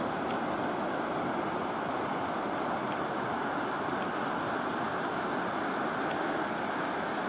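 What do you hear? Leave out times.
Ocean surf breaking and washing up on the shore, a steady rushing that never lets up.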